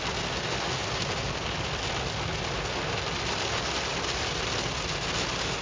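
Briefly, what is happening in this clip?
Heavy rain falling hard on a car's roof and windshield, heard from inside the moving car: a steady dense hiss with low road rumble beneath.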